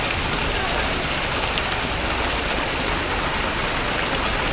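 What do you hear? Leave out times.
Water gushing steadily into a concrete trout pond through a wire-mesh screen, a dense rushing splash.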